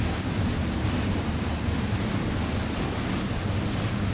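Steady, loud rush of wind on the microphone and churning water from a fast-moving watercraft running through choppy waves, over a constant low rumble.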